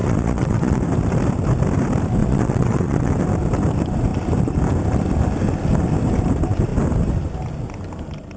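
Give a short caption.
Toyota Hilux 4x4 driving over a rough, rocky track: a loud, steady rumble of engine and tyres, with many small knocks and rattles as it jolts along and wind buffeting the camera microphone.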